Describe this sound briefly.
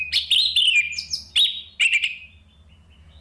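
Orange-headed thrush singing: loud bouts of quick, varied phrases made of sweeping, falling high notes.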